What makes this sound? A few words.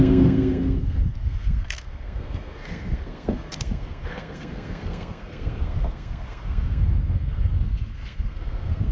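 boat motor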